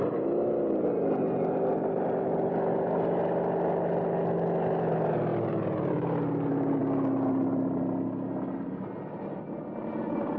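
Propeller aircraft engine droning steadily. Its pitch swells briefly about half a second in, then falls around five and a half to six and a half seconds in, and the sound dips slightly near the end.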